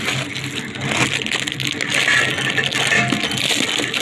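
Aluminium foil and plastic food-delivery packaging crinkling and rustling with irregular crackles as hands work open a tied foil packet.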